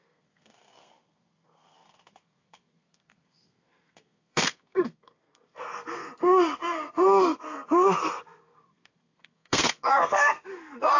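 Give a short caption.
Airsoft Glock 18 pistol firing a few sharp shots at irregular intervals, each the crack of the slide cycling with a toothbrush fixed to it and brushing inside a man's mouth. Between the shots the man lets out strained, rising-and-falling cries and gasps, several in a row, at the brush jabbing his teeth.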